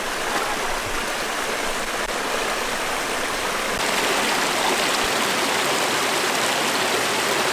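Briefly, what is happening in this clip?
Stream water rushing over rocks in a steady hiss whose level jumps abruptly several times. It is loudest.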